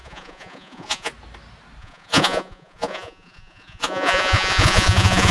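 A few clicks and a short beep, then about two-thirds of the way in the riding mower's Briggs & Stratton Vanguard engine cranks over on its electric starter with a rapid, even chuffing. It is turning over without catching, which the owner puts down to the fuel pump not yet having drawn fuel up.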